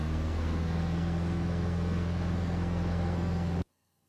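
Piper light aircraft's piston engine and propeller droning steadily in the cabin, stepping up slightly in pitch about half a second in as power is added for a missed approach (go-around). The sound cuts off abruptly near the end.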